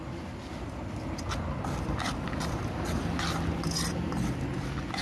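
Metal utensil and hand scraping and clinking in an aluminium bowl as aloo kabli is mixed, in scattered short strokes over a steady low rumble of street traffic.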